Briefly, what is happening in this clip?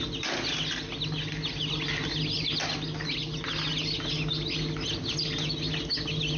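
Many newly hatched chicks peeping continuously in a dense high chorus over a steady low machine hum.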